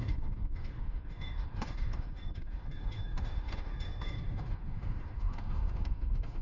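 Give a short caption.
Narrow-gauge (750 mm) railway carriage running along the track, its wheels clicking and rattling over rail joints and points.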